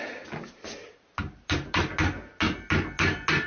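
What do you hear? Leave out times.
Hammer tapping an end cap into the top of a square steel upright of a barbell support.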